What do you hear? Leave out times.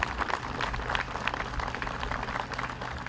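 Audience applauding.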